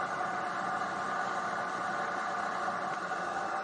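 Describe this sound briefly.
2018 Triumph Tiger 800 XRT's three-cylinder engine running steadily at cruising speed.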